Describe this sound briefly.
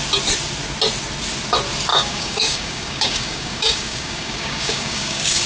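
Spaghetti with tuna sizzling gently in a stainless steel wok.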